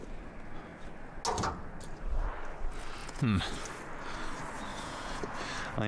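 Thin steel window frames being handled, with one sharp metallic clack about one and a half seconds in. About halfway through comes a short falling vocal grunt, all over a steady background hiss.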